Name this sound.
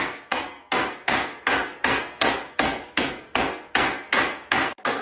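hammer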